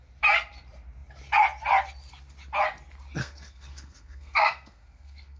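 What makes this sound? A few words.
dog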